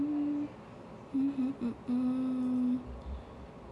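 A woman humming a slow tune with closed lips: a few held notes with short gaps, ending on a lower, longer note.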